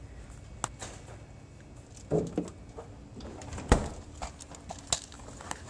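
Handling noise from a handheld camera being moved around: a few scattered clicks and knocks, the loudest about four seconds in, with a short creak about two and a half seconds in.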